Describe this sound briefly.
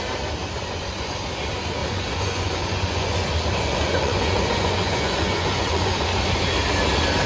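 Norfolk Southern freight train passing close by.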